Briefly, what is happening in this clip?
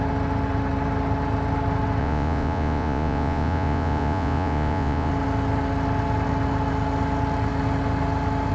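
Truck crane's engine running steadily.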